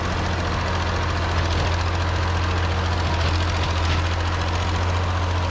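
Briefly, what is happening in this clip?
1956 Caterpillar D6 9U crawler dozer's diesel engine running steadily with a deep hum while the machine crawls and pushes dirt with its blade.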